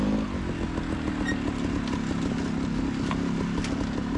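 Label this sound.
dirt bike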